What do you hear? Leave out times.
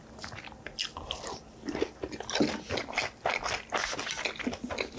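Close-miked chewing of mouthfuls of yukhoe bibimbap and napa cabbage kimchi, a dense run of short sharp crunches and mouth clicks with no pause longer than a moment.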